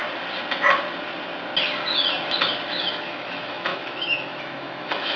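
A dog barking a few short times over a steady background hiss, with high chirping calls between about one and a half and three seconds in.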